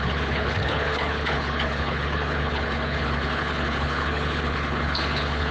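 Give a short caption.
A Komatsu 875 forwarder's diesel engine runs steadily, a low drone inside the cab. For a long middle stretch the machine is heard from outside, and several sharp knocks come through as logs are handled by the grapple.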